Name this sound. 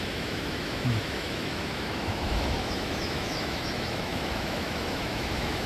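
creek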